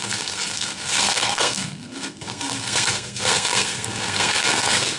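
Plastic bubble wrap and packaging crinkling and rustling in the hands as a small item is unwrapped, in uneven crackles, the sharpest about one and a half seconds in.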